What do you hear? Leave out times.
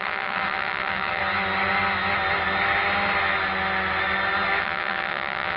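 Cheerson CX-20 quadcopter's four electric motors and propellers running, heard close up from the drone's own onboard camera, a steady whine.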